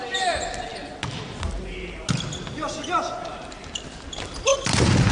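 Volleyball bounced a few times on the court floor before the serve, under faint arena crowd voices. About five seconds in comes a sharp, loud smack of the ball being struck, followed by crowd noise.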